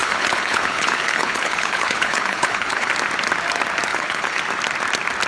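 Large theatre audience applauding: a dense wash of many hands clapping that thins a little near the end.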